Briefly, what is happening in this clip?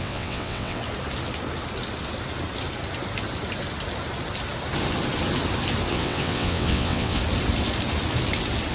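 Heavy rain pouring onto pavement and a flooded street.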